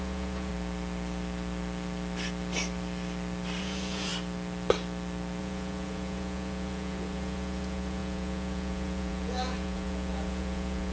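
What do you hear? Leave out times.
Steady electrical mains hum with many overtones.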